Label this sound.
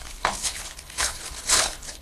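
card pack wrapper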